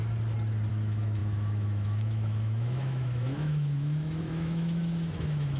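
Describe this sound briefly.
Polaris RZR side-by-side engine running under way on a dirt trail, heard from inside the cab: its pitch rises and falls again and again as the throttle opens and eases off.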